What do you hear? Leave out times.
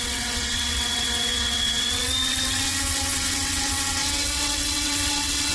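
Electric motor spinning a 3D-printed scale Hamilton Standard 11x6 propeller on a thrust test stand at about half throttle: a steady hum-whine with a low rumble of prop wash.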